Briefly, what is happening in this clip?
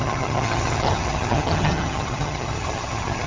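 Side-loading garbage truck's engine running steadily while its automated arm lifts and empties bins, with a few sharp knocks of bins against the arm and hopper.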